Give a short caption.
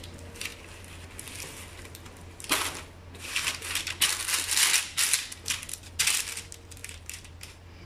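Parchment paper and a cotton cloth rustling and crinkling in irregular bursts as hands shift and straighten a strudel on a paper-lined baking tray, with a steady low hum underneath.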